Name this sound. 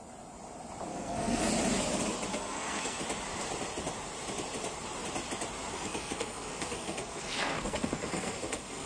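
passing train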